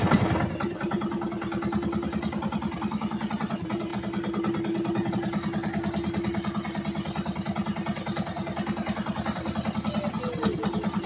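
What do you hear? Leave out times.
Engine of a motorized outrigger boat running steadily under way, a constant hum with fast even pulsing.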